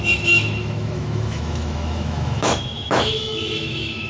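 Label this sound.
knocks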